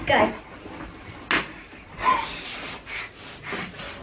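A dart striking the spinning mystery-wheel dartboard: one sharp knock about one and a half seconds in, among girls' breathy laughs and gasps.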